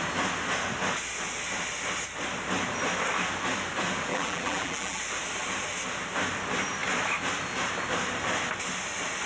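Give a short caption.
K-36 narrow-gauge 2-8-2 steam locomotive working hard upgrade under heavy tonnage, heard from inside its cab: a steady steam hiss with the exhaust pulsing in a regular beat.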